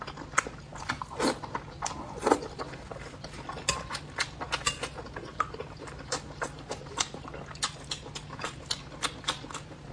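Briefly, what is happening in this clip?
Close-miked mukbang-style eating: wet slurps, bites and chewing smacks at irregular moments, with a low steady hum underneath.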